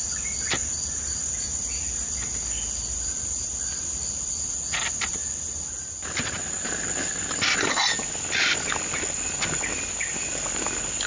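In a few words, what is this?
insects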